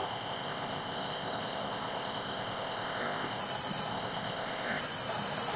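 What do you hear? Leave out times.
A chorus of singing insects, a high steady trill pulsing evenly.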